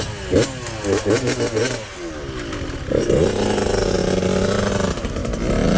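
Suzuki RM85 85cc single-cylinder two-stroke dirt bike engine blipped in quick revs, then pulling away about three seconds in and holding a steady, slowly rising note as the bike rides off.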